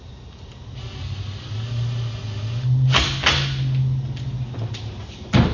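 Cordless driver running as it drives a screw into a P-clip on the aluminium base, a steady motor whir of about four seconds, rising slightly midway, with two sharp clicks. A sharp thump near the end.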